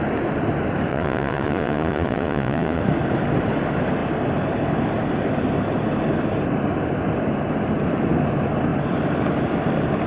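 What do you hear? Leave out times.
Steady rumble and wash of passing inland cargo barges under way on a river, with wind on the microphone.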